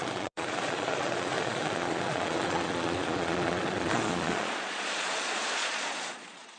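Two nitro-burning Funny Car engines, supercharged V8s, running very loud at the starting line, then launching down the drag strip about four seconds in. The sound thins and drops away near the end as the cars pull off.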